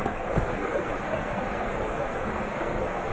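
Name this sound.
stream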